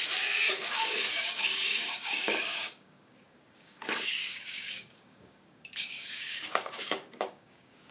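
Small plastic wind-up toy squid's clockwork mechanism whirring steadily as it runs sideways, stopping suddenly about three seconds in. After that come a few short clicks and rattles as the toy is handled.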